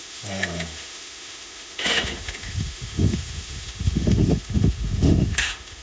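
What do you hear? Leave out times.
Chicken sizzling on the grate of a charcoal Weber kettle grill.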